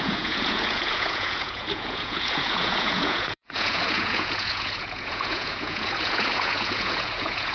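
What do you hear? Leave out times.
Small lake waves lapping and splashing against boulders and a pebble shore, a steady wash of water with small splashes throughout.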